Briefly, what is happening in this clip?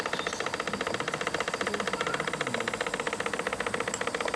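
A small 1930s model steam engine in an RC boat, running steadily with a rapid, even mechanical clatter.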